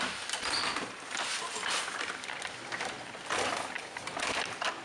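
Window being handled and shut by hand: a series of irregular knocks and clicks from the frame and handle, with the loudest strikes just after the start and again in a cluster near the end.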